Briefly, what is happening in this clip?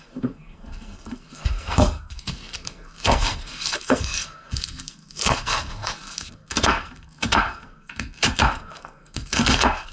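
Chef's knife slicing an onion on a wooden chopping board: irregular sharp knocks of the blade hitting the board.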